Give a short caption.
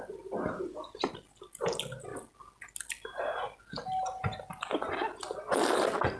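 Close-miked chewing and mouth sounds of someone eating rice and fish curry by hand: irregular smacks and clicks, a few of them louder.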